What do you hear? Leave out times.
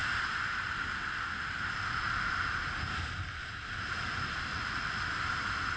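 Steady rush of wind over the camera microphone from the airflow of a fast speed-wing descent, with a low rumble and a hissing band. It dips briefly a few times.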